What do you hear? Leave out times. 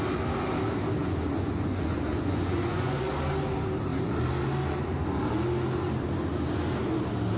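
Monster truck supercharged V8 engines revving again and again.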